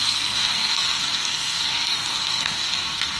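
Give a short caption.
Marinated beef sizzling in a hot steel frying pan over a wood fire.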